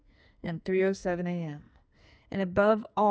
Speech > Solo speech
“Emergency Broadcast: Zone Alert” (radio emergency / dystopian / analog horror)
A chilling public safety announcement that hints at something unseen and terrifying—great for horror soundscapes, ARGs, or narrative tension.